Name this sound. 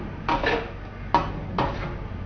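wok stirring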